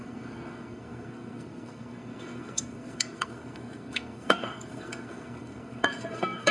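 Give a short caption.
Small steel motorcycle brake parts and hand tools clinking and knocking together in scattered bursts, a few strikes ringing briefly.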